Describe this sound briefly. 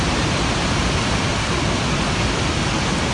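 Horseshoe Falls at Niagara Falls: a loud, steady rush of water pouring over the crest, with no breaks or changes.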